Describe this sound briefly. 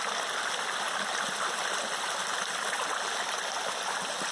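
Small spring-fed mountain creek running shallow over stones, a steady trickling rush of water.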